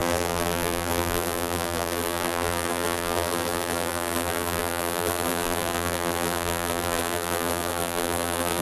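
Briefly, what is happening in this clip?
Small woodland waterfall pouring over a rock ledge into a creek.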